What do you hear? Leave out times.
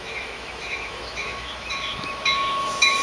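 Caltrain commuter train of bilevel cars with an EMD F40PH diesel locomotive approaching and passing close by. Regular wheel clicks come first.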